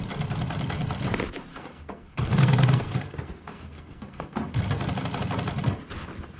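Industrial sewing machine stitching a zipper onto canvas in three short runs of about a second each, with pauses between while the fabric is repositioned; the middle run is the loudest.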